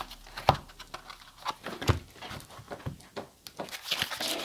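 A deck of oracle cards being leafed through by hand: a string of soft, irregular card flicks and taps as the deck is searched for one card.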